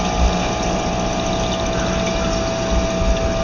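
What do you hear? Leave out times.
Air-driven sponge filters in an aquarium bubbling steadily, air bubbles trickling and breaking the water surface from their lift tubes, with a steady hum underneath.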